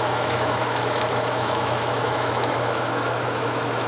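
Egg-dipped bread for French toast sizzling in a frying pan: a steady hiss with scattered sharp crackles, one louder pop about a second in. A steady low hum runs underneath.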